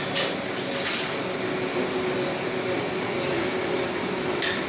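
Workshop machinery running with a steady hum and noise, with a few sharp metallic knocks near the start and again near the end.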